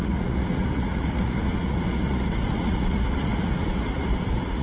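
Steady low rumbling wind noise buffeting the camera's microphone.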